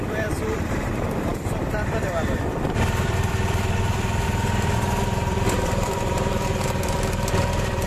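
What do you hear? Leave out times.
Auto-rickshaw engine running as it drives along, heard from inside the cab.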